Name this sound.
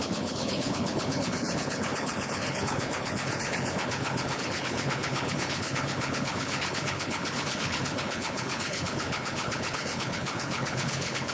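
combine harvester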